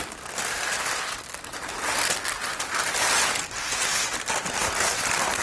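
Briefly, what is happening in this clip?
Heavy, rough sewing-pattern paper rustling and crinkling as hands unfold and smooth the folded pattern pieces.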